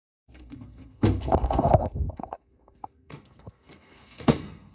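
Rustling and handling noises with scattered clicks, loudest in a rough stretch a little over a second in, then a sharp knock about four and a half seconds in.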